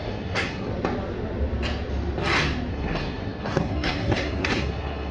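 Chef's knife slicing through a snakehead fish and scraping and tapping on a cutting board: about nine short scrapes and taps, the longest and loudest near the middle, over a steady low hum.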